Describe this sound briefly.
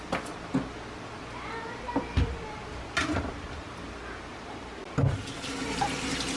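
A knife knocking against a plastic cutting board in a few separate strokes while bamboo shoots are cut.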